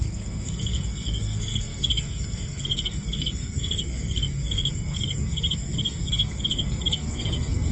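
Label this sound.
cricket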